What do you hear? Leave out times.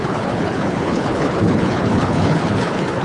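Steady rain falling.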